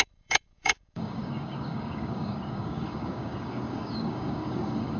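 A few sharp ticks, about three a second, with dead silence between them, cut off about a second in by steady outdoor background rumble with a faint hum and a few faint high chirps.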